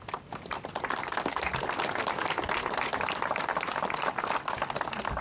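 A small crowd applauding outdoors, starting with a few claps, filling out about half a second in and thinning out near the end.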